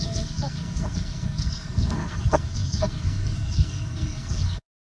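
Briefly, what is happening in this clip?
Chicks peeping rapidly and continuously in high chirps.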